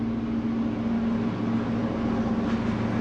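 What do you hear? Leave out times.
Diesel locomotive passing.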